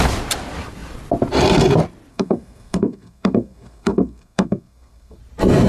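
Hurried handling of objects being put back into a drawer: rustling, then a quick run of about eight short knocks and clicks, then another burst of rustling near the end.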